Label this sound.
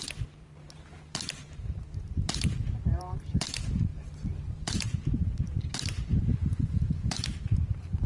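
rifle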